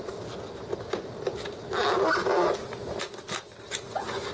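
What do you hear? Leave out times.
Fingers picking at and peeling a seal sticker off a cardboard box, heard as scattered light clicks and scratches.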